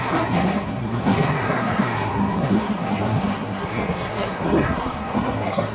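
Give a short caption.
HO scale model trains running on the layout: a steady rumble of wheels rolling and clicking over the track.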